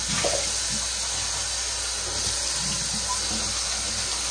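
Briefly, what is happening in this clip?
Kitchen tap running steadily into a sink, with a few brief splashes as something is rinsed under the stream.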